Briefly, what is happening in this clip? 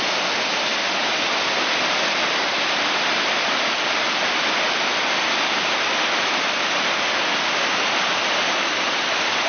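Mountain stream rushing over boulders and small cascades.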